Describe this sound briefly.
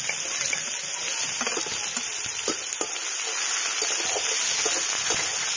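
Chopped onions sizzling in hot mustard oil in a metal kadai. The sizzle starts suddenly as they go in and stays steady, with a metal spatula scraping and tapping against the pan as they are stirred.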